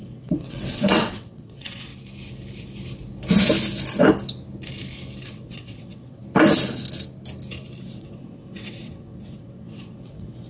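Crispy fried onions crackling as handfuls are scooped from a metal strainer and laid on a platter, with light clinks of metal and dish: three short bursts, about one, three and six seconds in.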